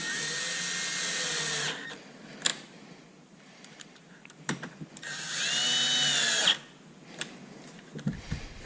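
Cordless drill/driver running twice, for about two seconds and then for about a second and a half, driving bolts. A few sharp clicks and taps come in between.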